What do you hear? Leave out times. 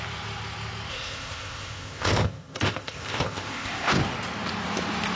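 Steady low hum inside a parked car.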